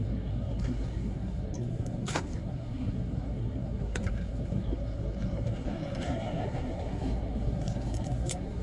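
Steady low background rumble with a few short, sharp clicks and taps as small live fish are picked out of a fishing net and dropped into a metal basin of water.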